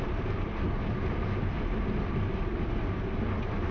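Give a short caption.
Wind rushing over a bike-mounted GoPro microphone, with tyre noise on asphalt, during a fast downhill ride.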